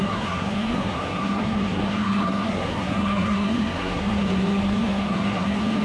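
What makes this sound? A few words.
reversing alarm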